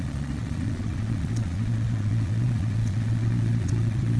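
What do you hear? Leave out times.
Steady low hum of a running motor, with a few faint ticks.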